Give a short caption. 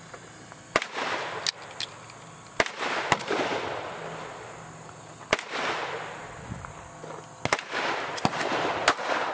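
Pistol gunshots, a Beretta Pico .380 ACP pocket pistol among them, each sharp crack trailing a short echo. A few spaced shots come first.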